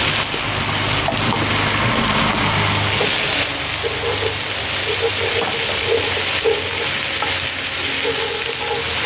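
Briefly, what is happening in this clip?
Diced celery, potatoes and onions sizzling in a cast-iron Dutch oven, stirred with a wooden spoon that scrapes and knocks now and then.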